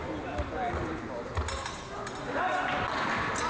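Low thuds of fencers' footsteps on the mat in a large sports hall, with echoing background voices and one sharp click a little after three seconds in.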